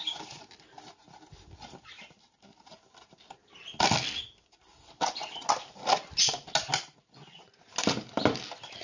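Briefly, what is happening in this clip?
Handling clatter of an AKAI car radio and its thin metal mounting strips: scattered clinks, clicks and knocks of metal and plastic on a wooden table.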